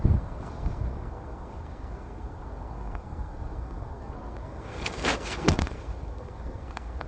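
A 56-degree wedge striking through wet bunker sand: a short, sharp burst of sand splash about five seconds in, with a second crack just after. A low, dull thump sounds near the start.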